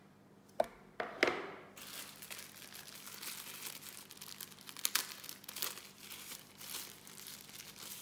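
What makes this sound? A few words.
plastic bag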